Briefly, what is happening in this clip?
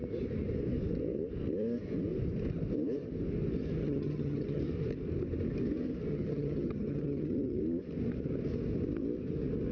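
Dirt bike engine revving hard and constantly, its pitch rising and falling with the throttle as it races over a rough dirt track, with scattered knocks and clatter from the bike.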